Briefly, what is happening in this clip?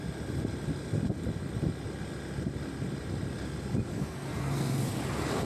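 Motorcycle running at road speed: a steady low engine hum under heavy wind and road noise on the microphone, with a few brief louder swells.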